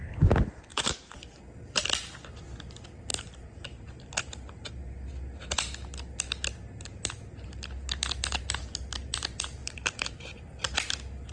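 Ruger LCR .38 Special revolver being dry-fired and worked by hand: a long, irregular string of sharp metallic clicks from the trigger and cylinder as the owner tries to free a trigger that intermittently locks up. There is a low handling thump about half a second in.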